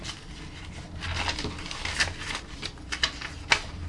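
Paper rustling as a stack of loose paper sheets and cards is leafed through by hand, with a few sharper flicks of paper.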